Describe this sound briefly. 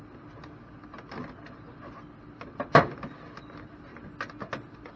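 Vinyl soffit panels being handled and pushed up into their channel: irregular sharp plastic clacks and snaps, most of them in the first two-thirds, over a steady low hum.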